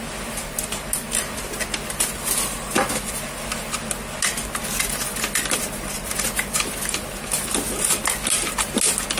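Scattered small clicks and scrapes of hands handling a plastic two-way wall switch and a small screwdriver working its terminal screws. A brief murmur of a voice comes near the end.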